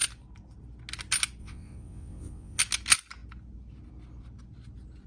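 Taurus G2C 9mm pistol's slide being worked by hand: sharp metallic clicks in three short clusters, the loudest about two and a half seconds in.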